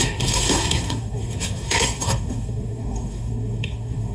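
Table knife and fork cutting through a freshly fried, crumb-coated croquette on a china plate: faint crunchy scraping, with one sharp tap about one and a half seconds in.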